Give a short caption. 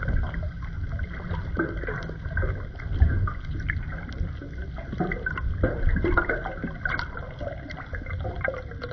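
Underwater ambience picked up by a submerged action camera: a steady, muffled low rumble of moving seawater with frequent faint, irregular clicks and crackles.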